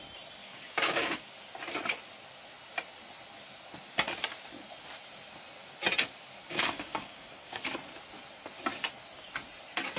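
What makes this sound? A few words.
knocks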